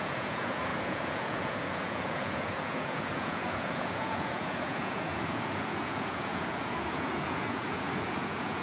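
Steady rush of a waterfall and the stream cascading over boulders below it, a loud, even roar of falling water.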